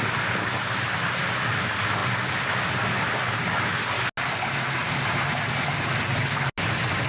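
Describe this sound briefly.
Meat and onions frying in hot oil in a large kazan: a steady, loud sizzle with a low steady hum beneath it.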